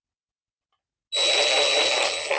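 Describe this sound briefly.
DeWalt cordless impact driver driving a screw into 2x4 wood.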